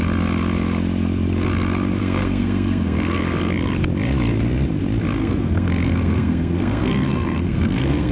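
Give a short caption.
Race quad engine running hard on a dirt track, its pitch rising and falling as the rider works the throttle and gears.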